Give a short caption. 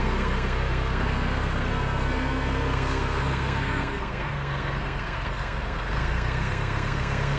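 Diesel engine of a Fermec loader running under work, its pitch stepping up and down as the loader handles corn-stalk bales, with a few brief knocks.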